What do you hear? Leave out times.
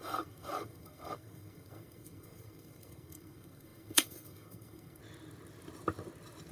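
Soft scraping and rustling as crushed walnuts are pressed onto a cake and crumbs are handled on baking paper.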